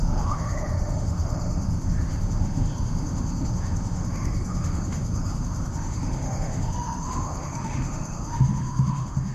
Tengatangi, Atiu Island, Cookinseln - Evening in the village.
People singing and drumming somewhere in the village. Recorded with a Sound Devices 702 field recorder and a modified Crown - SASS setup incorporating two Sennheiser mkh 20 microphones.
Kūki Āirani